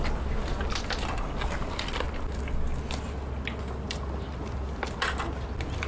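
People chewing and gnawing roasted lamb ribs off the bone: irregular clicks and crunches of varying strength, the loudest about four and a half seconds in.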